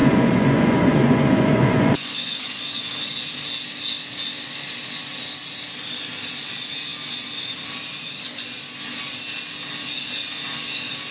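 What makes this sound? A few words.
hammer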